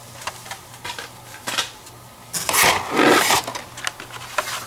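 Carded Hot Wheels cars in plastic blister packs being handled over a cardboard box: scattered light clicks and rustles, with a louder stretch of rustling and rubbing near the middle.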